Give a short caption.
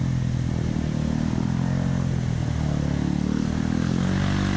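ATV engines running through a flooded mud trail, the revs rising and falling as the quads push through the water.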